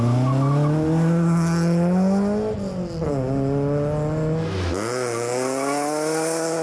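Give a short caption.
Racing car engine accelerating hard through several gears, the revs climbing and dropping back at each upshift.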